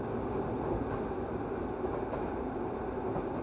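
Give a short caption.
Yokohama Municipal Subway 3000A train's Mitsubishi GTO-thyristor VVVF inverter and traction motors, heard from inside the passenger car.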